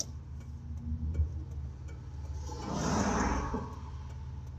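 Steady low engine and road drone inside a moving car, with a short click near the start. About three seconds in, an oncoming box truck passes, a swelling rush of noise that lasts about a second and fades.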